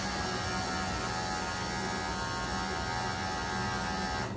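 Electric pet grooming clippers running with a steady hum, switched off near the end.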